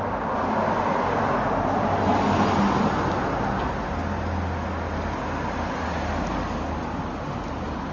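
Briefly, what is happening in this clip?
Street traffic noise.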